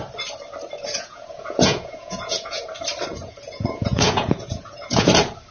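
Cauliflower florets dropped by hand one after another into boiling gravy in a pressure cooker pot: scattered soft plops and light knocks, the loudest about four and five seconds in.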